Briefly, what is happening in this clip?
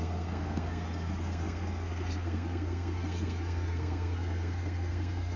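Heavy diesel engine of earthmoving machinery running steadily at a low, even pitch, with a few brief dips and rises in load.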